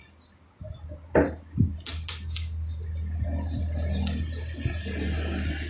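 Long-nose pliers clicking as their jaws work a thin earphone wire: a handful of sharp clicks spread over several seconds, a few in quick succession. A low steady hum starts about half a second in and sits under them.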